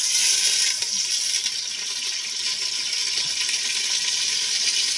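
Steady sizzling of spiced food cooking in an aluminium pot over a wood fire.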